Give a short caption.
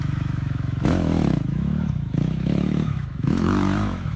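Motorcycle engines in three short clips. First a sportbike engine running loud and close at speed.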